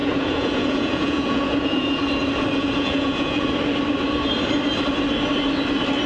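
Intermodal freight train's container cars rolling past: a steady, unbroken rush of steel wheels on rail with light clickety-clack and a few thin steady ringing tones over it.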